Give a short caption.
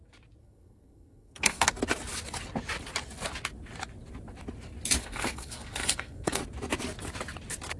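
A utility knife blade cutting around a circle in a thin translucent sheet over kraft paper: a dense run of crackly scratching and rasping strokes.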